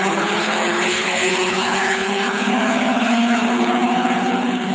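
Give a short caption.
Several VW Gol touring race cars' engines running hard together, their notes overlapping and repeatedly climbing and dropping in pitch as they rev up through the gears and back off.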